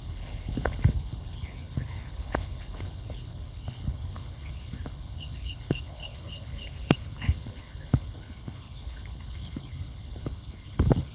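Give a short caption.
Steady high chirring of insects over a low rumble, with scattered short clicks and knocks.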